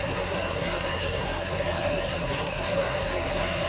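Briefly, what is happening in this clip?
A heavy engine running steadily at an even speed, a constant drone with a steady tone and no change in pitch or level.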